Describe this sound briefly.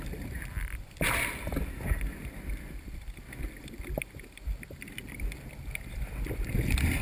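Muffled underwater sound of water moving around an action camera on a snorkel dive, with a few dull knocks.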